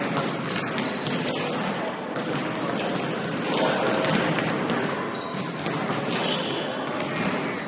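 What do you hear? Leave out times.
Basketball game in play: a ball bouncing on the court in repeated sharp knocks, with short high sneaker squeaks and players' voices.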